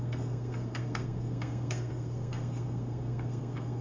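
Chalk clicking and scratching on a chalkboard as an equation is written: quick, irregular clicks, several a second, over a steady low hum.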